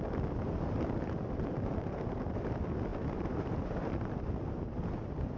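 Steady wind rush buffeting the microphone of a helmet camera on a moving Yamaha YS 125 motorcycle, with the bike's engine and tyre noise mixed in underneath. The sound is loudest and deepest at the low end and shows no clear engine pitch.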